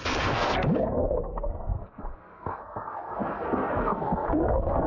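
River water splashing, then from about a second in a loud, muffled gurgling and bubbling heard from under the water's surface.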